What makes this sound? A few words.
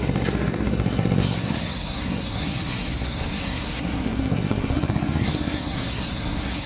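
circular saw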